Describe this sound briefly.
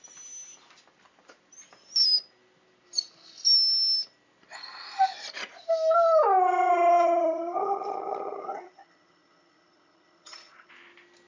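Siberian husky vocalizing.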